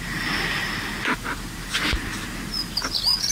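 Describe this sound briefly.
Common starling singing faintly.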